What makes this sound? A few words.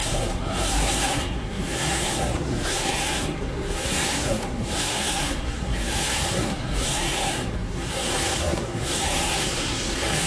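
printer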